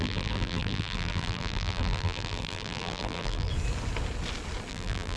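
Wind buffeting the microphone of a camera carried on a moving bicycle: a low, even rumble with a constant crackle, easing a little about two seconds in.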